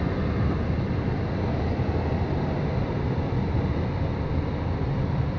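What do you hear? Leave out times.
Steady rush of airflow over a glider in flight, heard from inside the cockpit under the canopy.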